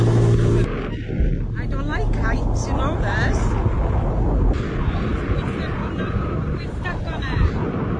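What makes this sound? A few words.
boat engine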